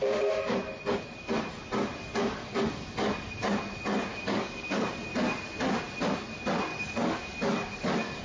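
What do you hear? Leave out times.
AC16-class 2-8-2 steam locomotive 221A working a train.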